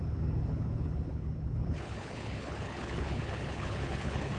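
Steady low engine drone inside a moving semi-truck's cab, which gives way about two seconds in to a dense hiss of heavy rain over the driving truck.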